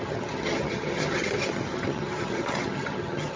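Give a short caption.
A few soft rustles and taps as a paper bag of flour is worked open and a measuring cup is handled, over a steady low hum.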